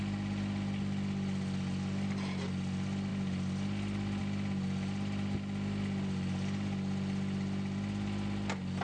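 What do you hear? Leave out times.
The three-cylinder Kubota diesel of a 2003 Bobcat 316 mini excavator runs steadily while the boom, stick and bucket are worked. Its note shifts slightly a few times, and a few sharp clanks come through.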